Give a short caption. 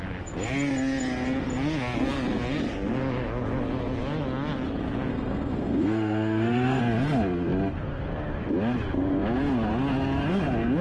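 Enduro dirt bike engine ridden hard, its pitch repeatedly climbing and dropping with throttle and gear changes.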